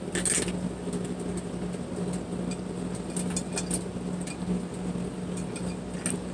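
GE GTW465 top-load washer spinning, a steady low hum with a few scattered light clicks and taps, the sharpest about half a second in. These are the clicking and tapping noises the owner finds an annoyance with this washer.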